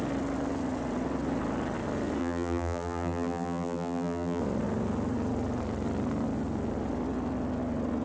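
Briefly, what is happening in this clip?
A loud, steady low rumbling drone with a hum that wavers slowly in pitch.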